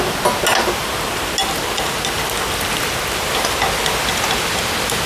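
Shallots frying in oil in a small clay pot: a steady sizzle with scattered crackles and ticks, including a short cluster of louder clicks just under half a second in.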